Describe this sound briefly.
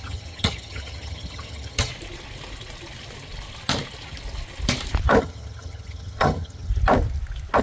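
A machete chopping into a bamboo pole.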